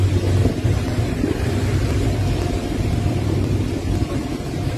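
Long freight train of covered hopper wagons rolling past, a steady low rumble of wheels on the rails.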